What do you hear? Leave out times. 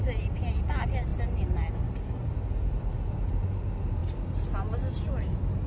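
Steady low rumble of a car's tyre and engine noise heard from inside the cabin while it is driven along a winding mountain road.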